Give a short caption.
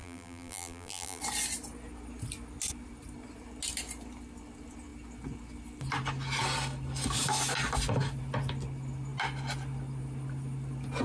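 Tableware handled on a kitchen countertop: scattered clinks and knocks as a wooden serving board and small bowls are moved and set down.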